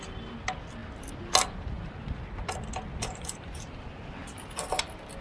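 Steel tubular box spanner clinking against the nuts and metal mounting flange of a generator's dual carburetor as the nuts are tightened down: scattered light metallic clicks at irregular intervals over a steady low background rumble.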